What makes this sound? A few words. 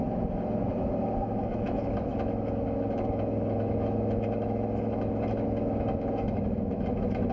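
truck engine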